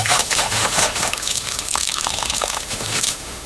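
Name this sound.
watering can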